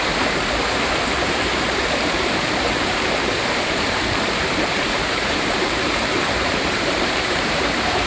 Balian River., Xizhi Dist. - Stream of sound
Stream of sound
Sony PCD D50
Xizhi District, New Taipei City, Taiwan, 16 July